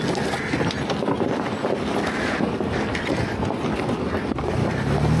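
Ford Bronco crawling slowly over a rocky trail: tyres crunching and knocking on loose rock, with many small clicks and the engine running low underneath. Wind on the microphone.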